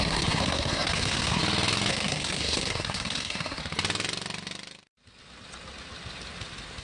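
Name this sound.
motorcycle engine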